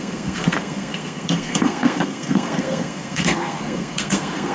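Kitchen handling noise: scattered sharp clicks and knocks of utensils and a plastic food container being handled, the loudest a little past halfway.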